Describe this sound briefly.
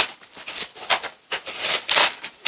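Thin pages of a large Bible being flipped through quickly by hand.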